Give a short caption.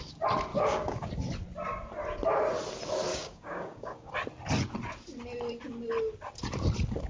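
Two dogs play-wrestling.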